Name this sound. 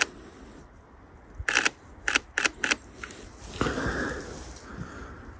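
camera shutter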